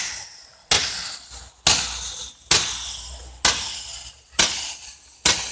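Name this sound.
firework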